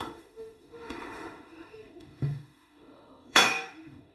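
Kitchen utensils knocking and clinking against dishes, with a little scraping between the knocks. About three and a half seconds in comes the loudest sound: a sharp clink with a short ring as a utensil is set down on a ceramic plate.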